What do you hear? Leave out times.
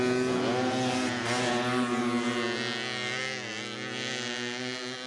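Engines of off-road race buggies running hard on a dirt short course, their pitch repeatedly rising and falling as they rev.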